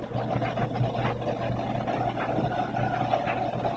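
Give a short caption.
Brastemp front-loading washing machine tumbling a wash load of bedding: a steady hum from the drum motor with wet fabric and water churning as the drum turns, and occasional short sharp clicks.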